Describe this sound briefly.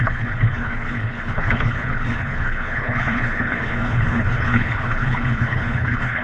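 Steady rush and splash of wind-driven chop along the hull of a surfski running downwind in strong wind, with wind buffeting the deck-mounted camera's microphone as a low rumble.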